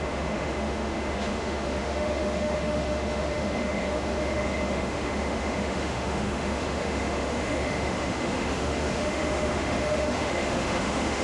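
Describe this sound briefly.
TRA E200-class electric locomotives running at the platform.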